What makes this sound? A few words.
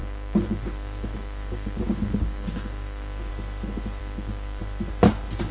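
electrical hum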